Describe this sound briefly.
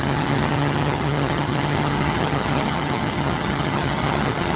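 Diesel engines of Pierce fire trucks running close by.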